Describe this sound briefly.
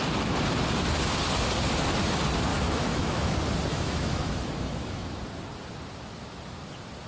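Sea waves breaking and foaming up a shore. There are two long surges.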